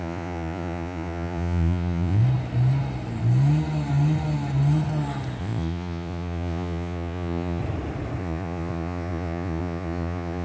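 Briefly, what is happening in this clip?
Floodwater rushing steadily across a submerged road.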